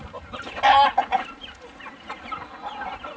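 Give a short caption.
A flock of chickens, Cheonggye hens among them, clucking in short scattered calls.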